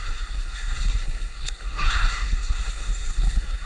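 Small fishing boat at sea: a steady low rumble of wind and water, with a single click a little before two seconds in and a short call just after it.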